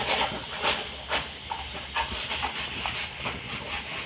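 Small knife scraping seeds and cutting through soft, ripe papaya flesh: a faint wet scraping with irregular small clicks of the blade and seeds.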